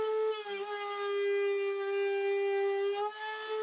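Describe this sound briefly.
Trim router with a rabbeting bit cutting a rabbet along the edge of a plywood cabinet, its motor whining steadily with brief dips in pitch a few times.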